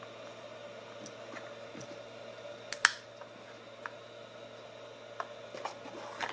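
Hands handling a plastic jar lid with a small speaker pressed into it: a few sharp clicks and taps, the loudest about three seconds in, and a short burst of clicking and rustling near the end, over a steady faint hiss.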